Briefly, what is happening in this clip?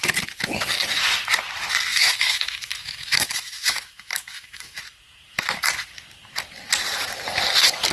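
Clear plastic clamshell tray of RAM sticks being pried open and handled, crackling and clicking in short irregular bursts.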